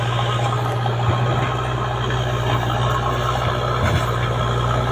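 Diesel engine of a backhoe loader running steadily with a low, even hum, with a couple of brief knocks.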